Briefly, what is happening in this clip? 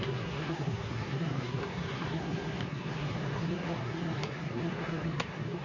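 Fish cooking in soy-sauce braising liquid in a wok, a steady sizzle over a constant low hum.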